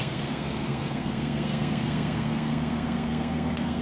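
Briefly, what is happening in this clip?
Car driving on a gravel road, heard from inside the cabin.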